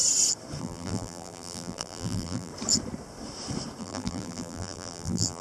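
Wind buffeting the microphone and water slapping against a kayak's hull on the open ocean, with a loud rushing burst in the first half-second.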